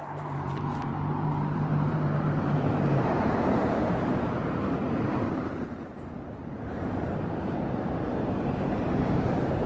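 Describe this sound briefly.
Road traffic passing close by: several vehicles go past one after another, each a swelling and fading rush of tyre and engine noise with a low engine hum.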